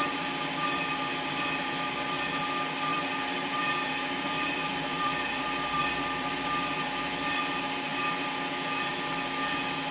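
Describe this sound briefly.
Storm Vulcan Blockmaster 85B surfacing machine running.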